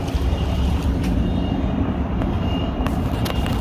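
Steady low rumble of city street noise, with a few faint clicks and a faint steady high tone.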